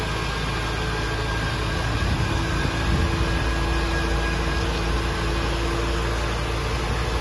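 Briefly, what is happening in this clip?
Engine of a wheeled, self-propelled concrete boom pump running steadily as the machine drives, a low rumble throughout.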